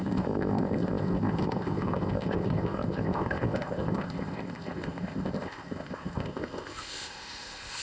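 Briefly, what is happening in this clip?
Scuba diver breathing on a regulator underwater.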